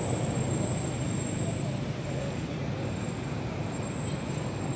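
Steady low background rumble with a thin, steady high-pitched whine above it.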